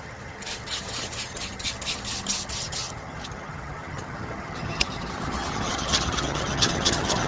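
Wet sandpaper rubbed back and forth by hand on a plastic headlight lens, in quick strokes of about five a second, in two spells. It is the wet-sanding stage of restoring an oxidised, yellowed headlight.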